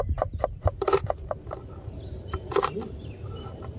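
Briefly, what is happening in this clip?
Large knife chopping fresh ginger and garlic on a wooden cutting board.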